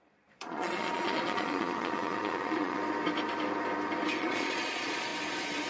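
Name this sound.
bandsaw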